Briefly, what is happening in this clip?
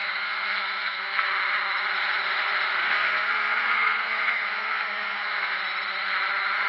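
Multirotor drone's electric motors and propellers whining steadily, the pitch wavering slightly as it flies low and comes down to land.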